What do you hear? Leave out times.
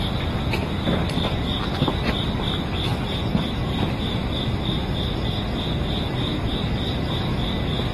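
Insects chirping outdoors in an even, steady pulsing, over a faint low rumble of background noise.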